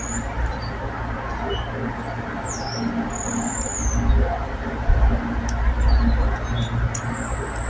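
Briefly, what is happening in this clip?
Short, high, wavering squeaks from a LEGO Technic plastic axle rubbing as it is slid through the puzzle's pieces, about five of them, with a few faint plastic clicks over a low steady hum.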